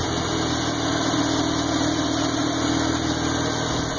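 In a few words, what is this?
car engine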